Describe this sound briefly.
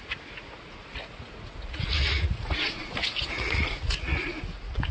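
Heavy, breathy exhalations of a person scrambling up wet rock.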